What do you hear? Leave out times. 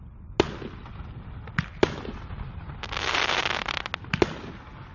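Aerial consumer firework going off: about ten sharp bangs, irregularly spaced, from shots launching and breaking overhead.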